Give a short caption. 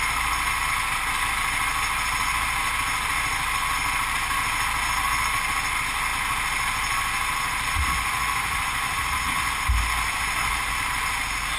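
Go-kart engine running steadily.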